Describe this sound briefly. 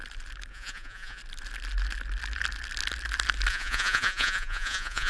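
Skis running over snow while towed up a surface lift, full of scratchy ticks.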